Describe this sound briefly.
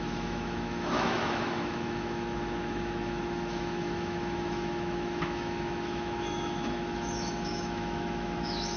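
Hydraulic power unit of a metal baler running steadily with a constant hum. Its tone shifts a few times under changing load as the rams work.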